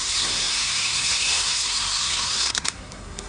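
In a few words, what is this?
ratchet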